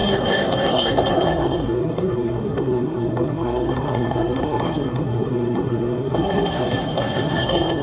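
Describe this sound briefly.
Metal lathe running with a steady hum while a cutting bit is fed into a small spinning part, giving several bouts of high-pitched cutting noise.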